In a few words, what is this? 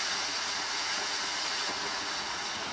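firework fountain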